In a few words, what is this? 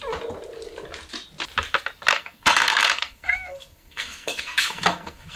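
kitten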